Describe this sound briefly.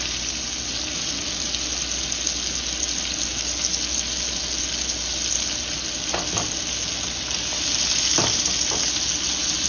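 Ahi tuna steaks searing in butter in a hot cast-iron skillet: a steady frying sizzle with a few scattered sharp pops.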